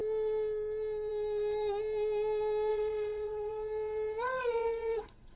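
A person humming one long, steady, fairly high note that lifts briefly near the end and stops about four and a half seconds in.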